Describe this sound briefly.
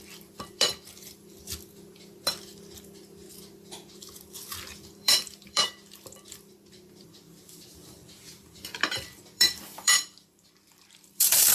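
A metal spoon clinking and scraping against a glass bowl in irregular clatters as sliced potatoes, onion and peppers are tossed and spooned onto foil.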